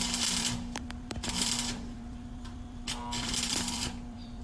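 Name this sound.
stick welder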